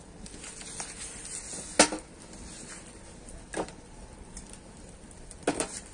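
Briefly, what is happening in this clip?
Firewood burning in a metal mangal, crackling with scattered sharp pops.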